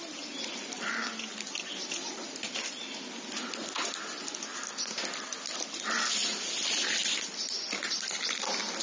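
Light clicks and taps from handling a plastic honey jar, a sharper one about four seconds in, with a few bird calls, louder from about six seconds in.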